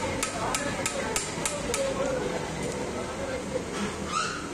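Hammer blows on steel tooling against a wheel hub's bearing lock nut as it is driven loose: about three sharp metallic strikes a second for the first two seconds, then a brief scrape near the end.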